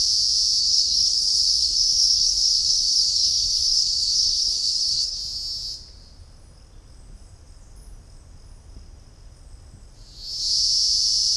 Soundscapes > Nature
Cicadas chirping in the jungle
Cicadas are chirping in the Tenorio National Park in Costa Rica. Recorded with an Olympus LS-14.
jungle, insects, crickets